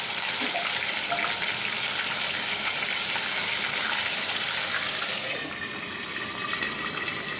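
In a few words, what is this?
frying fish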